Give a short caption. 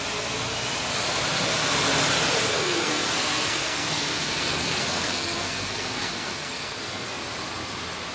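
City buses in street traffic, engines running and tyres on the road.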